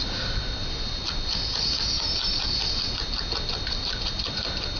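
Light, quick taps of a finger sponge dauber dabbing ink onto the edge of a paper gift tag, about four taps a second, starting about a second in. A faint steady high whine sits underneath.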